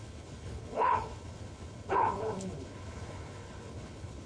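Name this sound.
dog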